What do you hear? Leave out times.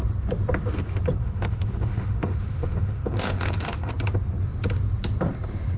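Ratchet and 10 mm socket clicking in short runs while bolts are driven in, mixed with scattered knocks and scrapes of tools on metal, over a steady low hum.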